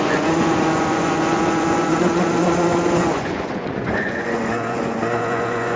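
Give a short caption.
Racing kart engine heard from onboard.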